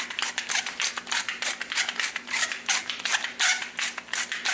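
Pepper mill grinding black peppercorns: a quick, even run of crunching strokes, about five a second, that stops just before the end. A faint steady hum runs underneath.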